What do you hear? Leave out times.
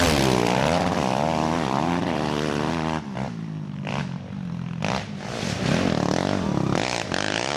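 Several racing sport quads passing one after another, their engines revving hard with the pitch rising and falling as they accelerate through the sand ruts. There are two brief lulls between machines.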